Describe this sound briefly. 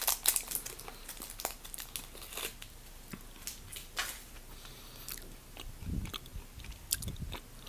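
Biting and chewing a Raffaello candy, a crisp wafer shell with coconut and almond, with irregular small crunches and mouth sounds throughout.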